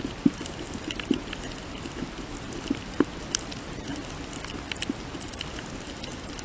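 Underwater reef ambience: a steady faint hiss with scattered clicks, crackles and soft low knocks, and a couple of sharper clicks about halfway through.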